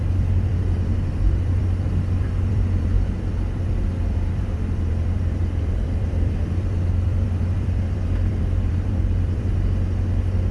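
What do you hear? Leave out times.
Cessna 152's four-cylinder Lycoming engine and propeller droning steadily, heard from inside the cabin while the plane is on final approach to land.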